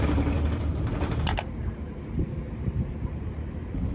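Bus engine rumble and cabin noise, with a single sharp clack about one and a half seconds in. The noise then drops to a quieter stretch with faint ticking, and a low rumble comes back near the end.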